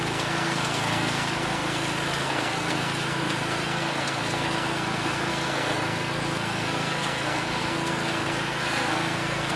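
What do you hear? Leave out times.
Cast-iron Kohler K341 16 hp single-cylinder engine of an Allis Chalmers 416 garden tractor running steadily, driving a composter attachment that chops dry leaves fed into its drum, with a few faint ticks over the engine.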